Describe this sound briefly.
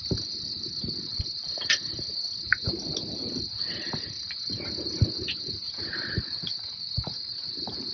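Steady, high-pitched chorus of insects that keeps on unbroken.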